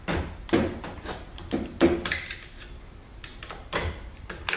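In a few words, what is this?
snap ring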